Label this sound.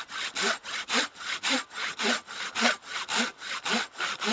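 hand saw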